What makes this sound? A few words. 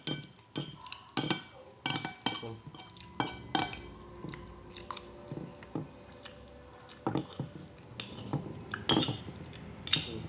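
cutlery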